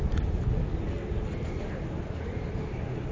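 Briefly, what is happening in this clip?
Steady low rumble of road traffic.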